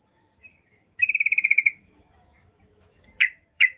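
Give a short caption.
Female yellow-vented bulbul calling to draw in males.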